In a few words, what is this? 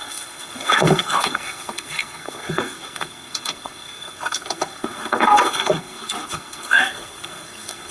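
hand tools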